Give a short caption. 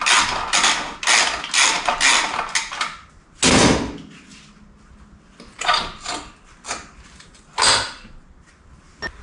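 Hand tools working on a dirt bike engine as it is taken apart: scraping and clicking metal.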